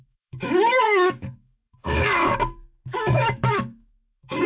20180426 Sliding on wet glass
friction, glass, onesoundperday2018, slide, sliding, squeak, wet